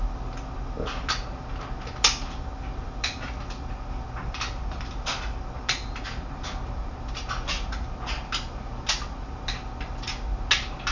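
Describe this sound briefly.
Torque wrench and socket working the cylinder-head bolts: irregular sharp metallic clicks and clinks as each bolt is pulled toward 20 foot-pounds, some bolts still turning as the head seats onto the block deck. A faint steady hum runs underneath.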